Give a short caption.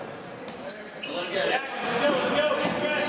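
Basketball game sounds in a gym: the ball bouncing on the hardwood court amid voices calling out, echoing in a large hall.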